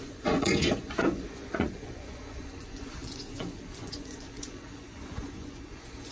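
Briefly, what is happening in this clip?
Handling noise from the chrome headlight nacelle of a Harley-Davidson Road King being fitted onto the fork tubes.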